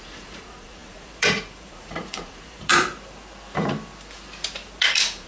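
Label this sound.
potato ricer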